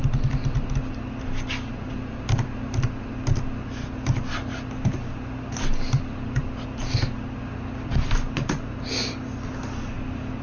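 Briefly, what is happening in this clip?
Computer keyboard keystrokes, irregular and a few at a time, with scattered short clicks, over a faint steady low hum.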